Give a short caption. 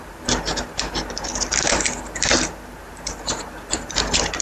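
Masking tape being peeled, torn and pressed onto a small brass finger cymbal (zill).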